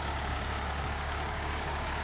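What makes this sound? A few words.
tractor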